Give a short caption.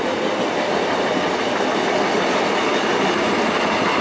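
Korail 311000-series ten-car electric multiple unit pulling out: its traction motors whine, climbing steadily in pitch as it accelerates.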